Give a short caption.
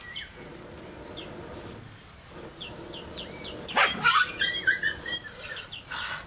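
Forest birds chirping in short repeated phrases, with sharp cracks and rustling now and then as dry twigs are snapped and handled on a small campfire.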